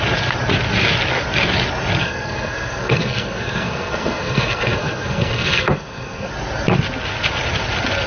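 Aluminium mylar sheet crinkling as it is rolled and pressed flat onto a board, with a few sharp knocks, the loudest about five and a half and six and a half seconds in.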